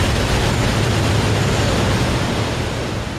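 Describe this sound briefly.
Outdoor background noise.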